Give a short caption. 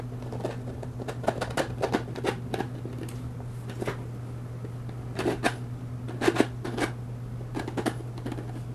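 3D-printed plastic maze puzzle box being worked open: the lid's pegs scrape and click along the maze grooves as the lid is twisted and pulled, giving many short, irregular plastic clicks and scrapes. A steady low hum runs underneath.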